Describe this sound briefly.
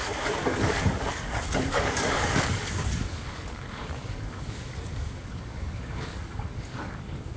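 Water splashing and sloshing in a metal stock tank as a tiger thrashes about in it.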